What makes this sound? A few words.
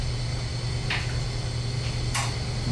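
keyboard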